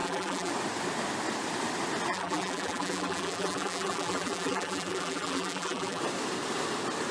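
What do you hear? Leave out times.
Water rushing over the rocks of a river cascade, a steady even rush.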